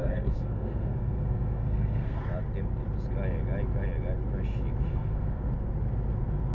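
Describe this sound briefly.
Heavy truck's diesel engine running steadily under the cab at cruising speed, a constant low drone with road noise.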